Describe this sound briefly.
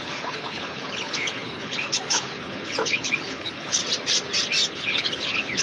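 Chickens clucking quietly, with scattered short chirps and sharp clicks.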